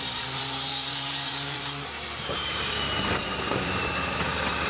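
A motor runs with a steady hum that cuts out about two seconds in, leaving outdoor noise with a few sharp knocks.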